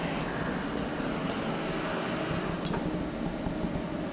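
Steady, even rumble and hiss with a few faint light clicks about one second and three seconds in.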